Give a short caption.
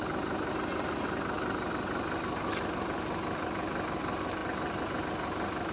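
Engine idling steadily, a continuous even hum with no change in speed, with a faint metallic click or two from hand tools.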